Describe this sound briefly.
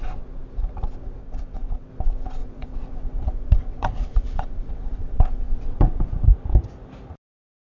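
Handling noise from a hand gripping a Sony PCM-D100 recorder, as picked up by the recorder itself: fingers rubbing and shifting on its body, with a low rumble and scattered sharp clicks and knocks.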